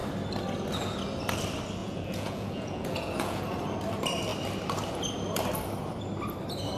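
Badminton rackets striking shuttlecocks over several courts in a large, echoing sports hall: sharp clicks at irregular intervals, short high squeaks of shoes on the court floor, and a steady low hum underneath.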